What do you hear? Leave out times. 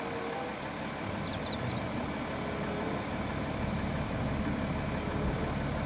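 Heavy multi-axle tipper truck's diesel engine running steadily while its hydraulic ram slowly raises the dump body.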